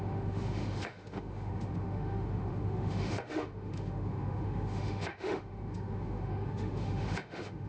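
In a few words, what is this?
knife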